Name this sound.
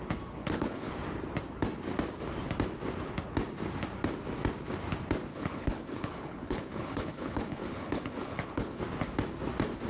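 fireworks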